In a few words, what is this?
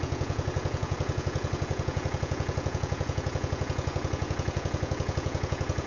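engine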